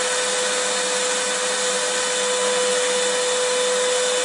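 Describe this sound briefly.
Vacuum cleaner motor running steadily: an even hiss with a constant high whine.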